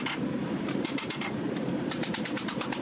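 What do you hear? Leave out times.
A steady mechanical hum of running forge equipment, broken by several short bursts of rapid, sharp metallic taps on hot steel at the anvil.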